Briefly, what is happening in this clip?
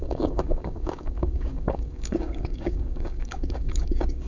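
Close-miked chewing of a mouthful of lasagna, with many small wet mouth clicks and smacks at an irregular pace.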